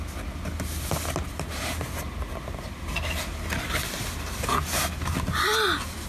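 Handling of a thick board-book page as it is turned: soft clicks about a second in, then light rustling and scraping as the page flips over. Near the end there is a short breathy voice sound, the loudest thing in the stretch.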